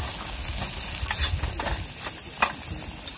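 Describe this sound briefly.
Camp cooking: scattered clicks and knocks of utensils and cookware being handled over a light sizzle.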